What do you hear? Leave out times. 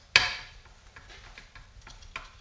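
Hand screwdriver turning the screws of a chainsaw crankcase, giving irregular metallic clicks and scrapes, with small snaps and pops as the halves draw together and the crank bearings slide into place in the heated case.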